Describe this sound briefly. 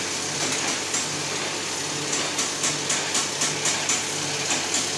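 Ryobi 3300CR offset printing press with a numbering unit running.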